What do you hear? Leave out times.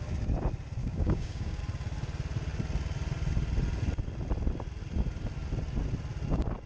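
Wind buffeting the microphone in a loud, choppy rumble on a Honda Innova 125 cc motorcycle riding downhill, with its small single-cylinder engine running underneath.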